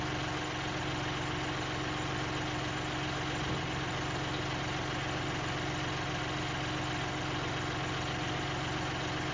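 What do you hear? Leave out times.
John Deere utility tractor's diesel engine idling steadily while parked, a constant even hum.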